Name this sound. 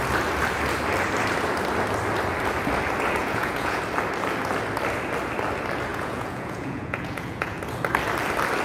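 applause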